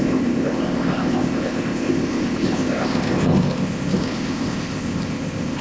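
Typhoon wind and heavy rain heard from indoors through a window: a loud, steady, unbroken noise.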